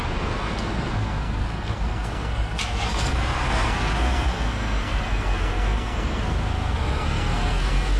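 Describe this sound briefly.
Road traffic on a city street: cars and taxis driving past, a steady engine and tyre rumble.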